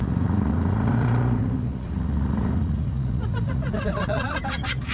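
Scania lorry's diesel engine running as the truck is driven slowly, heard from inside the cab; a steady low hum. A person's voice breaks in briefly about three and a half seconds in.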